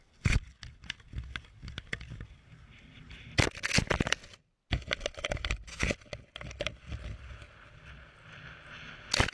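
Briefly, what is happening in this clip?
Air Hogs RC plane with a GoPro on board crashing and tumbling through grass: a run of sharp knocks, cracks and scraping.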